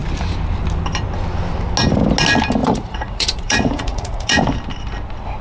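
Hammer striking a steel chisel into black Marquina marble, a dozen or so irregular sharp strikes about two a second, each with a short metallic clink. Hand-carving the stone.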